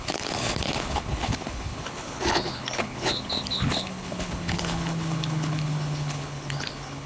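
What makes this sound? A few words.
ambient sounds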